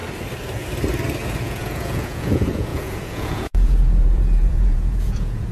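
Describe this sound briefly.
Vehicle and street traffic noise while riding along a road, with a few passing swells.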